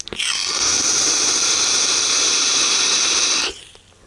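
An Eleaf Ello Pop sub-ohm tank on an iStick Mix mod is fired at 60 watts and drawn on with its airflow fully open: a steady hiss of air and vapour through the tank for about three seconds, which cuts off sharply near the end.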